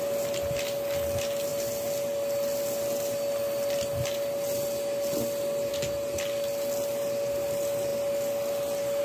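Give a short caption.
Vacuum cleaner running on carpet with a steady whine, rattling as it picks up dry debris.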